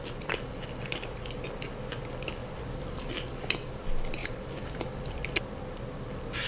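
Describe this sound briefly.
Close-miked eating: crispy breaded fried chicken tenders bitten, crunched and chewed, with small wet mouth clicks throughout.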